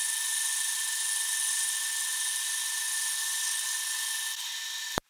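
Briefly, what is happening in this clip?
Lathe running while a 14 mm twist drill in the tailstock bores into a spinning cast aluminium blank, a steady mechanical whine.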